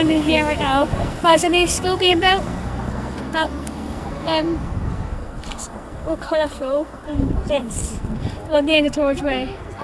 Efford Walk Two: Talking about new school - Talking about new school
Plymouth, UK, 4 October 2010, ~12:00